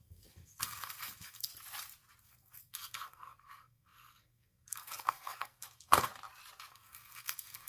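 Handling noise as necklaces are picked up and moved: crinkling and rustling in three short spells, with one sharp click about five and a half seconds in.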